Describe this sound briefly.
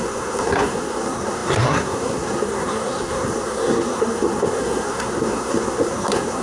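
Honeybees buzzing around an open hive in a faint, steady hum.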